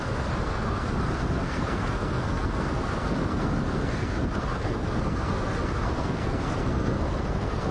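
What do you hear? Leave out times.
Steady wind and road noise from a vehicle driving at highway speed, with wind buffeting the microphone.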